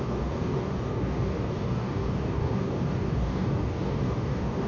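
Steady low hiss and hum of background room noise, even throughout with no distinct sounds standing out.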